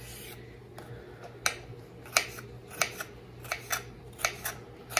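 Kitchen knife finely dicing a jalapeño pepper, the blade knocking on the hard countertop in sharp, uneven taps. The taps come more often in the second half.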